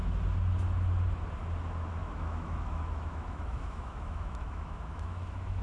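Steady low rumble and hiss of city background noise, typical of road traffic. The rumble eases slightly about a second in.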